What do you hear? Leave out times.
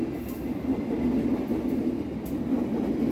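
Lodaya passenger train's stainless-steel carriages passing close by without stopping: a steady loud rumble of wheels on rail with scattered sharp clicks.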